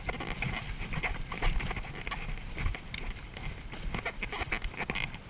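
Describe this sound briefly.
Mountain bike descending a rough singletrack trail, rattling and clattering: a rapid, irregular run of knocks and clicks from the bike and its tyres over bumps and roots.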